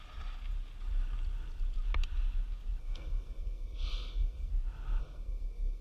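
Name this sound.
breathing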